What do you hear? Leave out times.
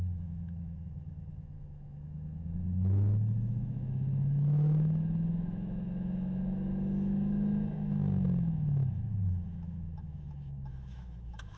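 Car engine and road noise heard from inside the cabin.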